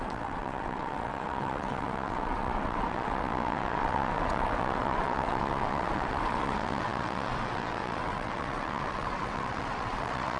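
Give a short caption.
City street traffic.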